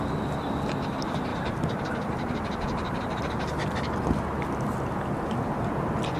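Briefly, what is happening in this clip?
Small terrier-mix dogs panting after a walk, with scattered light clicks over the breathing.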